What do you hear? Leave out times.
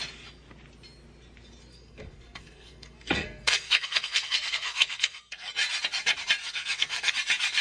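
Hand scraper rasping quickly back and forth over plasma-cut steel plate, clearing slag.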